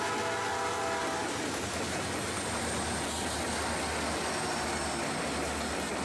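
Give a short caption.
The lead GE Dash 9-44CW locomotive of a Norfolk Southern freight sounds its chord air horn for a grade crossing: a long blast, a short one and a longer one.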